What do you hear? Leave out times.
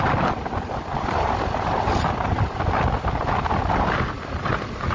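Wind buffeting the microphone over the steady rumble of a vehicle travelling along a road, with gusty surges throughout.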